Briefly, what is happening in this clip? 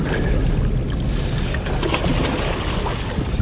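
Small waves washing and sloshing against the rocks of a harbour breakwater, with wind rumbling on the microphone.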